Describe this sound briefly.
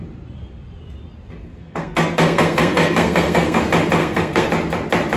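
Chef's knife chopping a red onion on a plastic cutting board.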